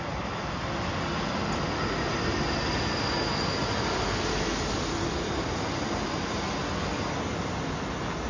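ScotRail Class 334 Juniper electric multiple unit passing close by at a station platform. Its wheels and running gear make a continuous rush that swells to its loudest about halfway through, with a faint high whine above it.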